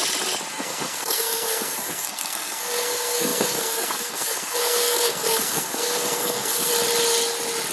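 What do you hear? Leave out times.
BURT wood lathe running while a hand-held turning tool cuts a large spinning wooden disc, a steady machine hum under the rough scraping of the tool on the wood.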